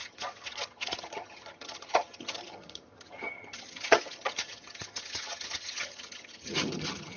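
Plastic packaging of a sealed trading-card box crinkling and tearing as it is unwrapped by hand: irregular rustling and small clicks, with one sharper click about three and a half seconds in.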